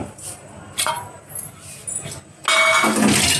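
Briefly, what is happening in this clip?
Kitchen work at a stainless-steel sink.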